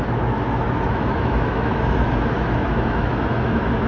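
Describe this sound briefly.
Airport Railroad all-stop commuter train running steadily, with a continuous rumble of wheels on rail and a faint whine from the traction motors.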